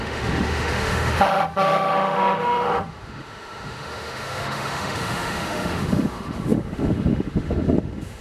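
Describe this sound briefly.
Cars and a truck drive slowly past one after another with their engines running.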